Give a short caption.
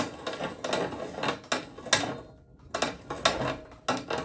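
Homemade reamer turning slowly in an oiled rifle barrel bore, cutting with a chattering metal-on-metal scraping.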